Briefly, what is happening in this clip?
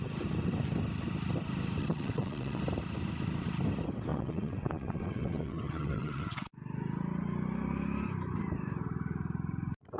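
Loud rumble of a vehicle engine mixed with wind on the microphone, broken by two abrupt cuts.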